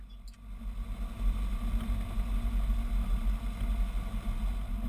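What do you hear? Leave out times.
Robin DR 400 light aircraft's four-cylinder piston engine and propeller running at taxi power, heard from inside the cockpit as the plane rolls along a grass taxiway.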